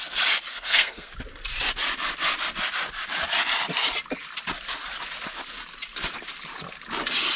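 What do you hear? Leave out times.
Coarse, icy snow being dug with a small metal-headed hand pick and scooped by hand: a quick run of crunching, scraping strokes.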